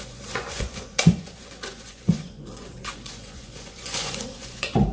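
Plastic cling film crinkling and rustling as a ball of pastry dough is wrapped in it, with a few soft knocks on the counter.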